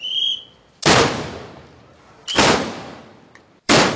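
Three shots from bacamartes, the big muzzle-loading black-powder blunderbusses of the bacamarteiro groups, fired one after another about a second and a half apart, each a sharp blast that dies away over about a second. A short high whistle sounds just before the first shot.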